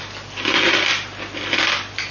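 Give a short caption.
Close-up eating sounds: irregular crunchy chewing and mouth smacks from eating crispy pork rinds.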